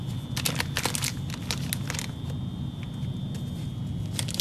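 Plastic zipper bag crinkling in the hands while a pipe cleaner is untwisted from around it: a few short, scattered crinkles and clicks, fairly faint.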